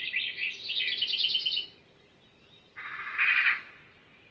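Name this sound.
animal call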